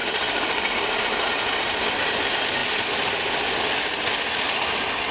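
Freight train of open-top coal hopper cars rolling past, the steady, loud noise of steel wheels on the rail with faint clicks over the joints.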